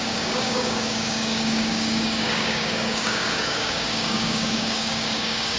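Hydraulic baling press running: its electric motor and hydraulic pump give a steady hum with an even mechanical hiss over it.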